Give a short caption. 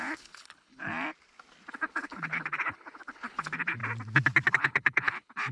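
Mallard-style quacking.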